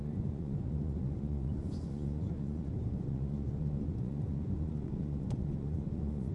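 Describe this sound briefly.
Steady low rumble of a Boeing 747-400's jet engines and rushing airflow, heard inside the passenger cabin during the climb after take-off.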